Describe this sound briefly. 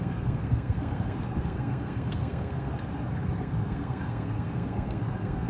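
An egg frying in oil in a Lodge cast iron mini wok.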